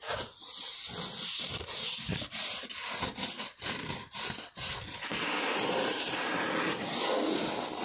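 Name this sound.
cardboard scratching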